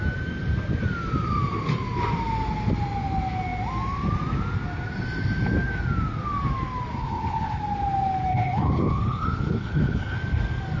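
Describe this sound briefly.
Fire engine siren wailing, its pitch sliding slowly down.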